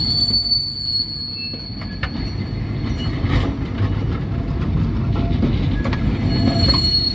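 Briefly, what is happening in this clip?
Steel wheels of two coupled 1949 St. Louis Car streamliner trolleys squealing against the rails in high steady tones as they round a tight curve.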